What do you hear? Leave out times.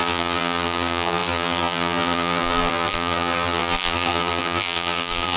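Comic book pages being turned and handled by hand: several short paper crackles and ticks over a steady background hiss with a thin, constant whine.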